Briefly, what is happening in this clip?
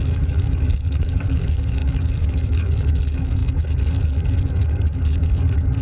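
Steady low rumble of wind and road vibration picked up by a handlebar-mounted GoPro Hero on a moving road bicycle, with car traffic on the road.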